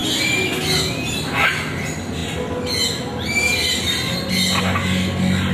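Many caged birds chirping and squawking together, a busy chatter of short high calls that slide up and down in pitch.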